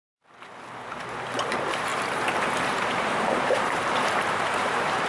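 Water lapping and trickling close to the microphone, with scattered small splashes and drips, fading up from silence about half a second in and then holding steady.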